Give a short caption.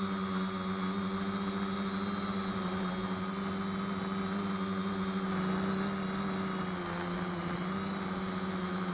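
Electric motors and propellers of a 450-size quadcopter, heard up close from the camera mounted on it.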